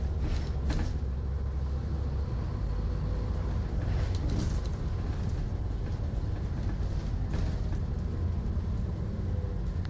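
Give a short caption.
Scania N230UD double-decker bus under way, heard from inside on the upper deck: a steady low diesel engine rumble with road noise, the engine pitch rising and falling a little as it pulls away and changes speed, and a few short rattles from the bodywork.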